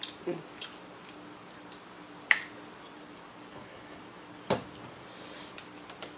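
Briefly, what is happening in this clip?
Irregular sharp clicks and taps of mussel shells and a small seafood fork as mussel meat is picked out and dipped.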